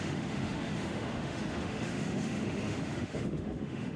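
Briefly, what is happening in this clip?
Freight train of covered bogie hopper wagons rolling past: a steady rumble with wheels clattering over the rail joints.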